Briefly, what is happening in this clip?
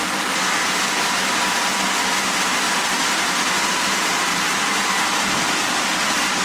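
Sawmill log carriage running a squared log past the headsaw: a steady mechanical din of the saw and carriage.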